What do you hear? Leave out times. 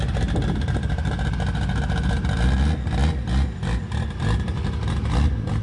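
Turbocharged 2.2-litre 20-valve Audi five-cylinder (AAN) engine idling.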